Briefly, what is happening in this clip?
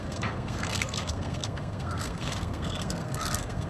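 Toy LEGO train running on plastic track out of sight, its wheels and gearing giving off irregular clicks and rattles over a steady low hum.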